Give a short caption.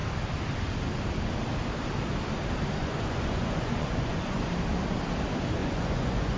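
Steady rush of flowing water, growing gradually louder.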